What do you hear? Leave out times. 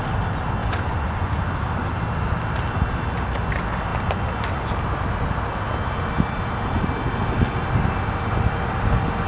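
GE ES44DC diesel-electric locomotive's twelve-cylinder GEVO engine running steadily while the locomotive stands, with a faint high ringing tone over the rumble.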